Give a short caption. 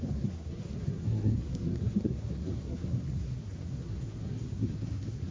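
Rain falling steadily with low rolling thunder.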